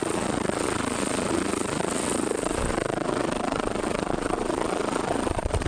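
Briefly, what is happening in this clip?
ADAC Airbus H145 rescue helicopter running up and lifting off.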